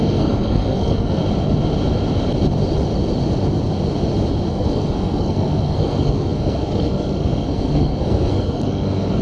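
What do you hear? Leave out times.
Steady, loud wind rush buffeting the microphone of a camera on a road bike descending at speed.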